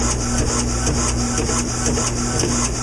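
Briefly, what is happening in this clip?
Primera Bravo II disc publisher's inkjet printer printing a disc label.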